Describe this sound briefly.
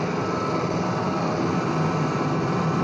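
360 S7 robot vacuum running as it drives itself back onto its charging dock: a steady motor hum with a thin whine, broken by a few light knocks.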